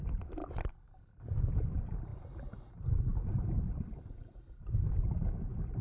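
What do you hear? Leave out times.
A scuba diver breathing through a regulator underwater.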